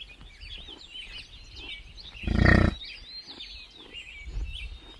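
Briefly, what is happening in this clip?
African (Cape) buffalo giving deep bass calls.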